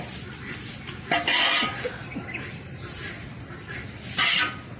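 Long metal spoon scraping against a big metal cooking pot while turning over cooked biryani rice. There are two loud scrapes, about a second in and again near the end, with the soft shuffle of the rice between them.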